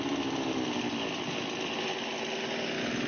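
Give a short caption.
Small petrol engine of a lure-coursing machine running hard and revving up and down again and again as it reels the lure across the field.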